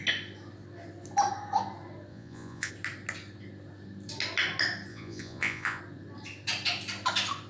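African grey parrot making short, sharp clicks and brief calls in small clusters every second or so.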